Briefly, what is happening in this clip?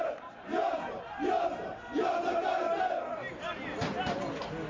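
Football supporters chanting in unison.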